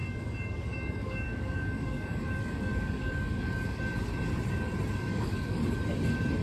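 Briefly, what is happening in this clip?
Freight cars rolling past at a grade crossing: a steady, continuous rumble of rail cars on the track. A crossing bell rings steadily over it.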